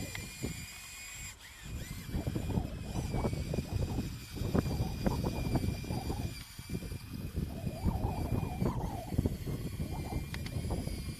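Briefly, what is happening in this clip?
Radio-controlled Bruder Cat D5 model bulldozer's small electric drive motors whining steadily at a high pitch as it pushes dirt, under an uneven low rumbling that swells and drops away several times.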